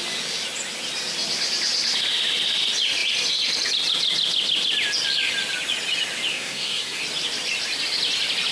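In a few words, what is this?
bird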